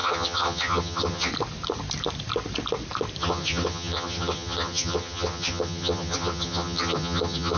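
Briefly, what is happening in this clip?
Young puppy lapping milk from a bowl.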